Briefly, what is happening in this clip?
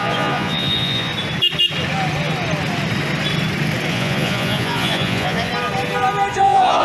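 Busy street noise: motor traffic with vehicle horns honking, mixed with a crowd's indistinct voices.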